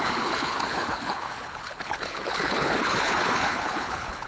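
Water splashing and churning as several dogs run and leap through shallow lake water, swelling to a heavier splash about two and a half seconds in.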